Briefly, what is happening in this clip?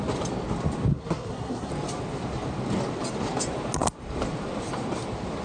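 Locomotive whistle sounding a steady three-note chord in the grade-crossing signal.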